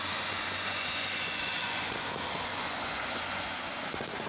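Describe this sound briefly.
Fireworks display.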